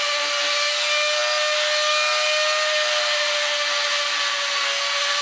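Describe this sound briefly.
A flexible-shaft rotary tool runs at a steady high whine as its small bit grinds and smooths the edges of cut-out wooden letters.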